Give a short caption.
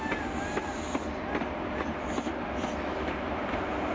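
A GWR High Speed Train with Class 43 diesel power car 43004 passing, its engine running and its wheels rumbling over the rails.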